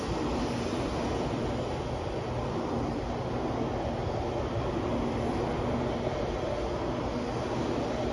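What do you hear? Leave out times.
Taiwan High Speed Rail 700T trainset pulling out along the platform.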